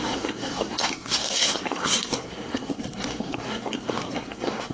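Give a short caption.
Someone chewing crisp raw red apple, giving many small crunching and crackling bites that go on through the whole stretch.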